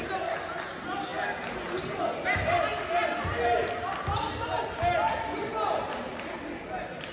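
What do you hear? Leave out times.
Basketball game in an echoing gym: the ball dribbling and sneakers squeaking on the hardwood court under crowd chatter.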